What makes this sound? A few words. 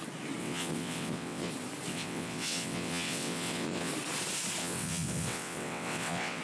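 snow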